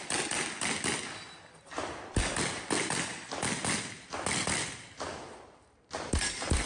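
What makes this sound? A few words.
gunshots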